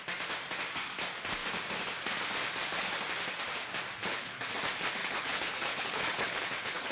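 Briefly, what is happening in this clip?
Strings of firecrackers going off, a dense, continuous rattle of rapid sharp pops.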